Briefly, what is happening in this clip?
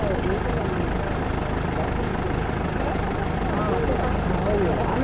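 A vehicle engine idling with a steady low rumble, with faint voices talking quietly over it.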